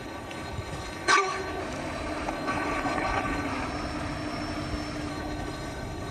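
A truck horn gives one short, loud toot about a second in. Then a truck engine runs steadily as a tractor-trailer pulls away.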